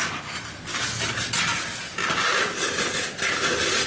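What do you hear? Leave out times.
Old, crumbling foam liner being picked and torn out of a motorcycle helmet shell by hand: a string of faint, irregular scratching and crumbling noises. The foam has broken down with age and comes apart like dust.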